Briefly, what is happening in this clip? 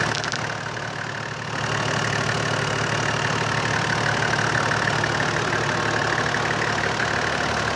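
Toyota 1HZ 4.2-litre inline-six diesel in a 2001 LandCruiser 100 Series idling steadily. Later, heard from inside the cab, it is revved several times, the pitch rising and falling with each blip.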